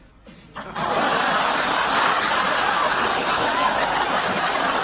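Studio audience laughter that starts suddenly about a second in and carries on loud and steady.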